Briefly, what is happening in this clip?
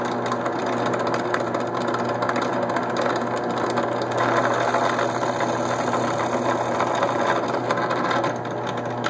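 Benchtop drill press running steadily with a constant motor hum.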